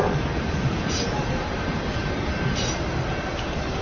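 Recorded train sounds: a train horn fading out just as it begins, then the steady rumble of a moving train with two short hisses.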